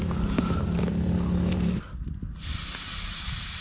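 An engine idling, which cuts off about halfway. Then air hisses steadily out of a quad's tyre valve as the tyre is let down to a lower pressure for more grip on soft ground where the wheels were spinning.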